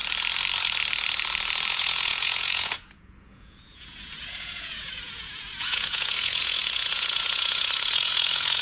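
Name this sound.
power drill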